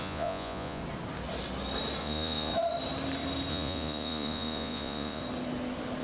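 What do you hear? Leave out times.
Manchester Metrolink T-68 tram's steel wheels squealing on curved street track.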